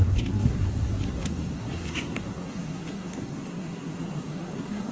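Wind rumbling on the microphone, fading over the first couple of seconds, with a few light scattered clicks and taps.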